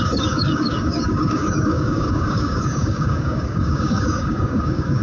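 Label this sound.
bird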